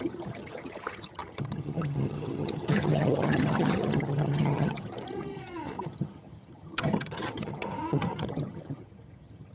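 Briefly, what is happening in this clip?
Kayak paddle strokes swishing and splashing through the water in clusters.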